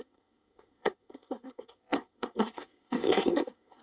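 Clicks and taps of a small taped plastic parts box being handled and opened, with a short crackling rustle of plastic and tape a little after three seconds in.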